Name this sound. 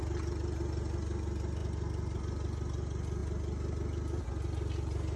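vehicle engine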